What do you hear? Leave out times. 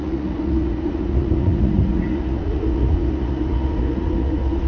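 Cabin noise of a rubber-tyred automated people-mover train running along its elevated guideway.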